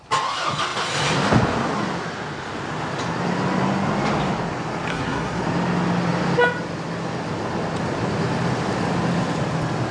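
Car running on the road, heard from inside the cabin: a steady engine hum and road noise that start suddenly just after the opening, with a short horn toot about six and a half seconds in.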